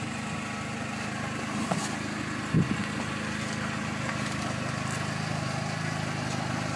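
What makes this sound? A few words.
car engine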